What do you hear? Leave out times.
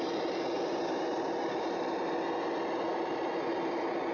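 Radio-controlled trucks driving over gravel: the electric drive motors and gearboxes whine steadily, rising and falling in pitch as the speed changes, over the crunch of tyres on the gravel.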